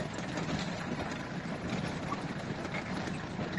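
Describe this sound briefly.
Jeep engine running steadily as the vehicle drives over a rough dirt track, with the noise of the ride and many small knocks throughout.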